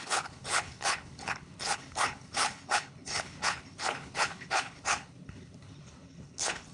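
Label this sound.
knife chopping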